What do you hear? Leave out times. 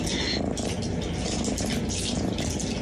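Siamese cat purring steadily while being stroked, a contented purr.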